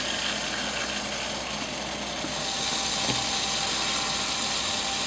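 Espresso inflate-and-repair cartridge hissing steadily as its gas and sealant discharge through the silicone tube into a bicycle tire valve, inflating the tire.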